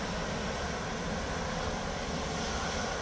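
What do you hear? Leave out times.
A mass of safety matches igniting together and flaring up.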